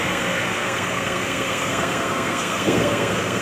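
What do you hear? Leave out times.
Diesel dump truck engine running steadily while its hydraulic hoist raises the loaded tipper body and the soil slides out.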